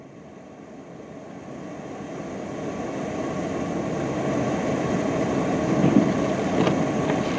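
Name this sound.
truck engine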